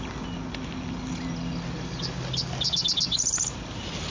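A songbird singing: a string of quick chirps starting about two seconds in that speeds into a fast, high trill and stops suddenly, over fainter distant bird calls.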